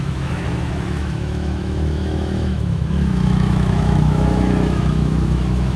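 A motor engine running with a low, steady hum, getting louder about two and a half seconds in.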